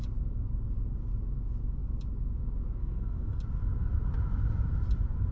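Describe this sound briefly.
Mercedes-Benz C 220 d's 2.0-litre four-cylinder diesel engine and tyres on the move, a steady low rumble.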